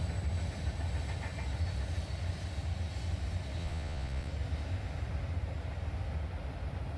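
Freight train cars rolling past, a steady low rumble of steel wheels on the rails.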